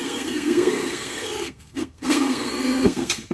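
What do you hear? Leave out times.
Black & Decker cordless drill driving a 2-inch hole saw through the side of a plastic catch basin.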